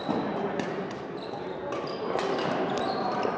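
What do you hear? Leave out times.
Badminton rackets hitting a shuttlecock: sharp cracks now and then, over background voices in a large indoor hall.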